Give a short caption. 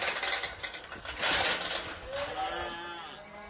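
Cattle mooing.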